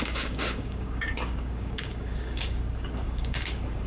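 Boiled crawfish being peeled and eaten by hand close to the microphone: crisp cracks and clicks of the shells in a few short clusters.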